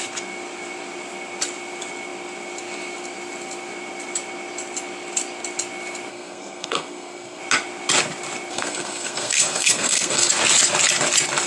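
A spoon stirring thick brownie batter in a plastic mixing bowl, scraping and knocking against the sides: scattered clicks at first, a single louder knock about 6.5 seconds in, then quick, rapid scraping strokes in the last few seconds. A steady faint hum runs underneath.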